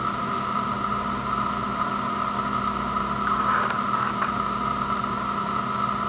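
Steady background hum and hiss with a couple of faint clicks about three and a half seconds in.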